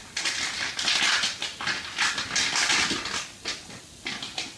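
Clear plastic packaging bags crinkling and rustling in the hands as they are opened and the contents pulled out, in irregular bursts.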